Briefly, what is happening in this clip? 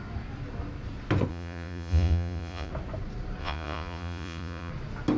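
Metal tools and transmission parts clinking and clattering as they are handled and set down on a workbench.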